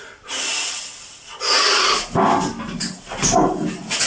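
A weightlifter's heavy, forceful breaths, twice, as he braces for a strongman log clean. Then straining grunts of effort, loudest about halfway in and again near the end, as the log is hauled up to the chest.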